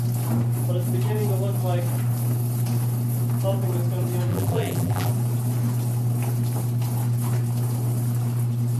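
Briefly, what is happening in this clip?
Drum-type chicken feather plucker running: its electric motor and belt drive give a steady hum while the spinning drum strips feathers from a scalded bird held against it.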